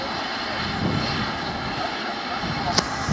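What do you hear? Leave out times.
LMS Royal Scot class steam locomotive standing at the platform, simmering: a steady rumble and hiss that swells louder several times.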